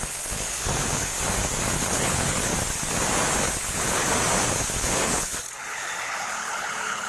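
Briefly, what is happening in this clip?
A few light clicks and knocks as the metal tube is positioned.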